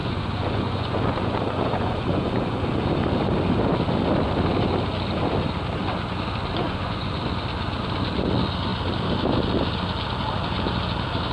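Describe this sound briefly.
Cruise boat's engine running steadily, heard from the deck.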